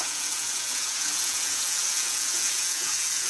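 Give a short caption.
Grated tomato sizzling in hot oil over fried onions in a nonstick kadai while being stirred: a steady hiss.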